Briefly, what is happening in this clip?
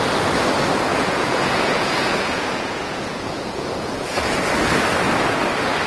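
Ocean waves breaking and washing up the shore, a continuous rushing that swells and ebbs.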